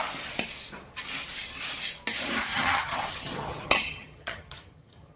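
A metal spatula stirring dry, crisp roasted poha chivda in a large steel pot: a rustling, scraping hiss with a few sharp metal knocks against the pot. It grows quieter near the end.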